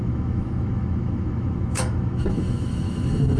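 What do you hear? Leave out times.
Gas furnace's draft inducer motor running with a steady hum.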